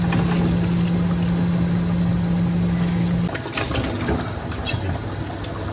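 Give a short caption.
Chicken and potato curry simmering in a pan on a gas stove.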